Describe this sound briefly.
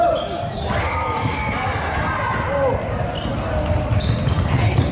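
Basketball game in a gym hall: a basketball bouncing on the hardwood floor as it is dribbled, under voices calling out across the court.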